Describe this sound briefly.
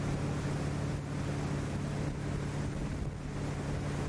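Motorboat engine running steadily as it tows a hydrofoil sky ski, with wind buffeting the microphone and water rushing.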